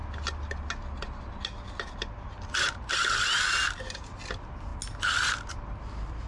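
Milwaukee Fuel cordless driver backing out the rear sprocket bolts, running in three short bursts, the longest about a second, with light metal clicks from the wrench and bolts between them.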